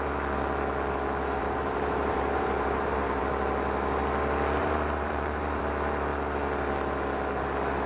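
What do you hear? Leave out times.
Paramotor engine and propeller running steadily in flight, the pitch rising and falling slightly as the throttle changes.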